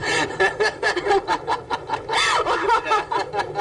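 A woman laughing, in quick repeated pulses.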